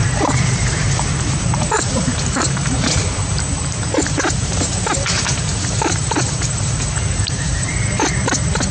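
Baby macaque eating rice close to the microphone: about a dozen short, irregular wet smacks and clicks of chewing, clustered in a few quick runs.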